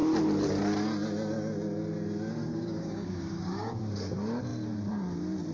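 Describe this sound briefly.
Off-road race trucks' engines revving up and down as they race past on a dirt track, several engines overlapping.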